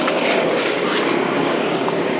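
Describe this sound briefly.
A steady low engine hum.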